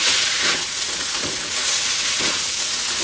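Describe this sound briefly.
Shrimp fried rice sizzling in a hot metal wok, stirred and tossed with a silicone spatula in repeated strokes, each stroke a brief swell in the steady sizzle.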